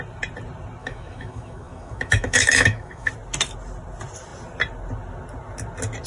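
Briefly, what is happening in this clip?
Small metal parts of a model Stirling engine kit being handled and fitted, with scattered light clicks and taps and a few louder knocks, as a screwdriver works a screw at the top of the cylinder.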